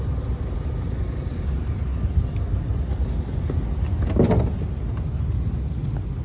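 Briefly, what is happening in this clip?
Steady low hum of vehicles and engines.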